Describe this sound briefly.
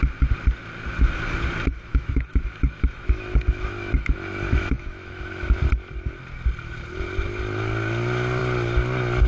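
Youth 90cc ATV engine revving hard and easing off over and over as it is ridden along a rough dirt trail, its pitch rising and falling, with many sharp knocks from the bumps.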